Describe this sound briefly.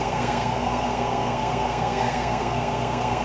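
A steady mechanical hum with a few fixed tones, like a running fan or air conditioner, with scattered faint ticks now and then.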